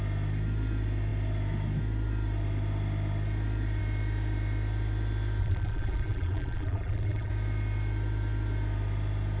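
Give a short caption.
New Holland Workmaster 25S compact tractor's three-cylinder diesel engine running steadily as the tractor drives with its front loader.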